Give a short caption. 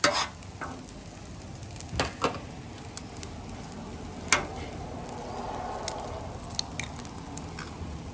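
Eggs frying on a hot flat-top steel griddle with a soft sizzle.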